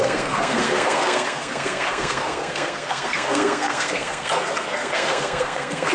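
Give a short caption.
Water sloshing and splashing unevenly as people wade through a flooded mine adit.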